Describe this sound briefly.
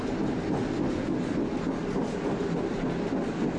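ALn 668 diesel railcar under way, heard from inside its cab: a steady diesel engine drone mixed with wheel and rail noise from the track.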